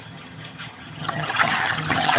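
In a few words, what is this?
water splashing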